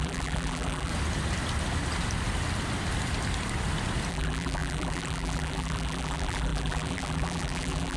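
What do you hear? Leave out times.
A woodland stream in flood, its water rushing steadily over and around mossy banks and tree roots.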